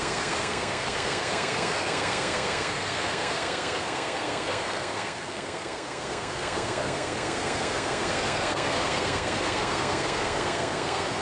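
Ocean surf on a sandy cove: small waves breaking and washing up over the sand and around lava rocks, a steady hiss that eases about halfway through and builds again.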